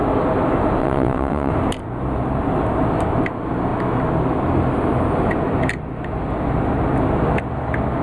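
Steady loud rumbling noise with a few short clicks and brief dips in level.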